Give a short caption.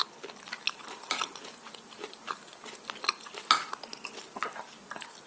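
Wooden spoon mixing and scooping sauced rice with cockles on a ceramic plate: wet, sticky squishing with many small irregular clicks.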